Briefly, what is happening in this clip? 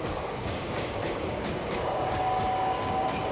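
Train running on the rails, its wheels squealing and clicking over rail joints.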